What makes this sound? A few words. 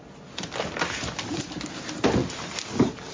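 packaging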